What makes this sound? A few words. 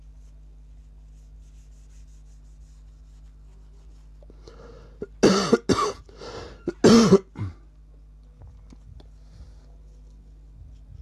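cough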